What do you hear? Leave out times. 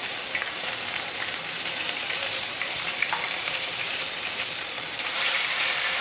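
Onion paste sizzling and crackling in hot oil in a non-stick kadai, with bay leaf, nigella and fenugreek seeds and green chillies in the oil.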